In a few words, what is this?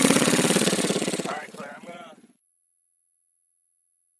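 ATV engine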